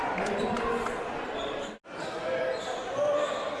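Basketball being dribbled on a hardwood court, with the echoing background noise of an indoor stadium. The sound breaks off for an instant about halfway through.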